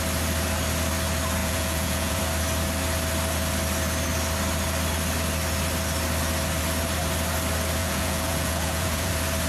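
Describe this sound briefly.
Heavy airport ground equipment running steadily, most likely the cargo container loader's engine as it moves a container into the aircraft hold: an even low drone with a hiss and a constant high whine over it.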